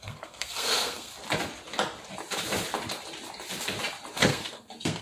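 A backpack being fetched and handled out of sight: irregular knocks, bumps and rustling.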